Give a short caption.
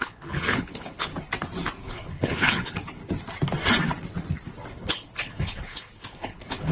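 A man sucking and slurping meat off a red-braised alligator head, with smacking and chewing noises coming in irregular bursts.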